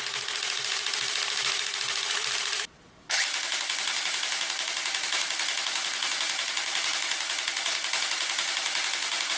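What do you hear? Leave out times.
Small electric DC gearmotor of a home-made hopper magazine running on a battery: a steady, fast rattling whir of motor and gears.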